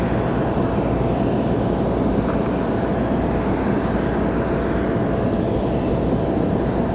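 Steady whine over a wide rumble from a parked jet airliner, as heard on an airport apron.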